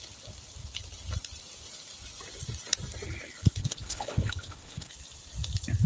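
Corned beef hash frying quietly in a cast-iron skillet over a small wood fire: a steady sizzling hiss with scattered sharp pops and crackles. Low rumbles come and go, strongest near the end.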